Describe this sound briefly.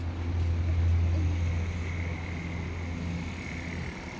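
Road traffic.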